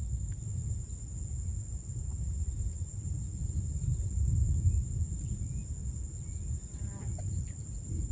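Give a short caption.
Insects droning at one steady high pitch.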